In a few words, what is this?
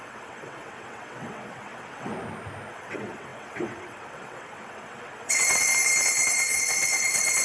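bell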